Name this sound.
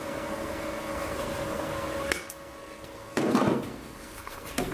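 welder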